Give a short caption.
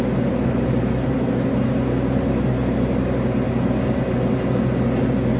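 Kobelco SK200 hydraulic excavator's diesel engine running steadily, an even hum that holds one pitch.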